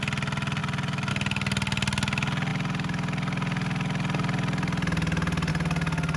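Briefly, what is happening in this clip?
Single-cylinder diesel engine of a Kubota two-wheel walking tractor running steadily, its pitch shifting a few times as the throttle or load changes.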